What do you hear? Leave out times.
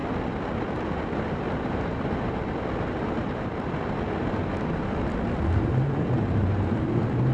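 A car's engine and road noise heard from inside the cabin while driving.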